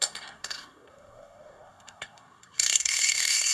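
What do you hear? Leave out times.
A hand-cranked 3D-printed plastic wind-up fan. A few sharp plastic clicks sound as the new handle is fitted.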